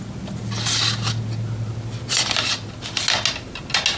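Telescoping aluminium tripod legs of a telescope being slid out and their plastic leg locks worked: a short sliding rasp about half a second in, then a series of sharp clicks and clacks.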